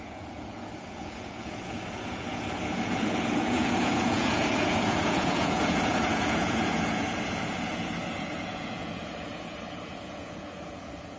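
A single electric freight locomotive running light past at speed, its wheels on the rails and its motors humming. It grows louder to a peak about halfway through, then fades as it goes away.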